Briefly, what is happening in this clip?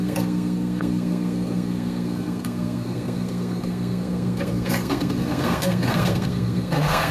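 An industrial overlock (serger) machine's motor hums steadily.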